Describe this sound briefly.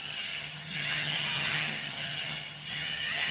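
Two geared DC motors of a self-balancing robot whining as it drives and turns. The whine swells and eases a few times as the motors speed up and slow down.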